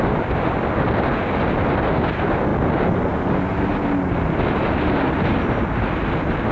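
Steady wind buffeting on the microphone of a camera mounted on a moving motorcycle, mixed with the bike's engine and road noise.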